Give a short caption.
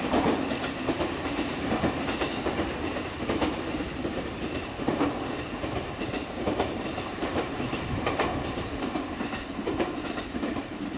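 JR Central 313 series electric multiple unit, six cars (2+4), passing through a station without stopping. It approaches.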